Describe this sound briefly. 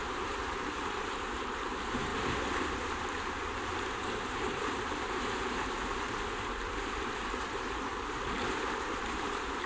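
Shallow river rushing over stones in a riffle, a steady, unbroken rush of flowing water.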